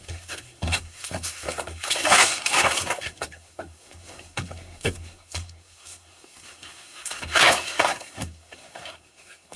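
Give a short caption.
Split bamboo strips clattering and knocking as they are set down and handled on a dirt floor inside a small earth hut.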